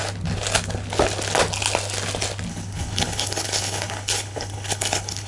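Cardboard and paper packing being crinkled and torn by hand while a shipping box is pulled open: irregular crackling and rustling, with a sharp crack about a second in.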